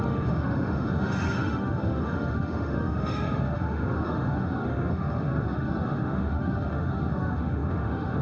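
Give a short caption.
Steady rumble of road and engine noise inside a moving vehicle's cabin, even in level throughout.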